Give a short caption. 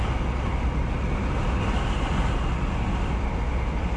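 Semi-truck driving at a steady speed: a steady low diesel engine drone with road and tyre noise.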